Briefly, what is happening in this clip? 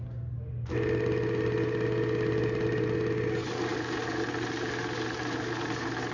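Cassida desktop bill-counting machine running a stack of paper bills through its feeder.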